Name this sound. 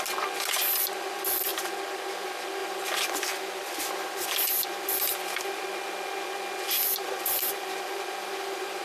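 lab handling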